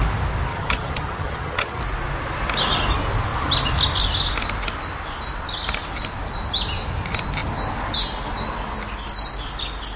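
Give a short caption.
Small songbirds chirping and singing.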